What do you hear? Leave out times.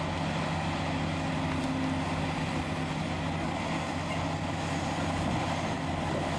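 Caterpillar 375 LME hydraulic excavator working steadily, its diesel engine and hydraulics running under load as it digs and swings, with a Cat 769D off-highway dump truck idling alongside.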